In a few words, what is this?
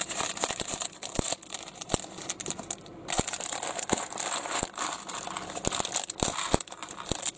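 plastic bag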